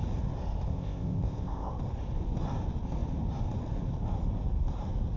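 Wind buffeting the microphone over the rumble of inline skate wheels rolling on asphalt, a steady low rush.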